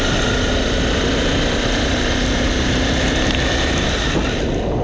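Honda CBR 250R single-cylinder motorcycle engine running as the bike picks up speed, under heavy wind rush on the microphone. Near the end the higher part of the sound drops away and it turns muffled.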